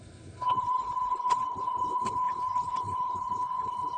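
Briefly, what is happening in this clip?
A low steady cockpit hum.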